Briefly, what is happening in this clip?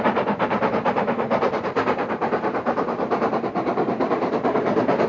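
Steam exhaust beats of the Great Central 'Improved Director' 4-4-0 locomotive 62660 Butler Henderson as it works a train away from a station. The beats are rapid and even and grow louder as the engine draws nearer.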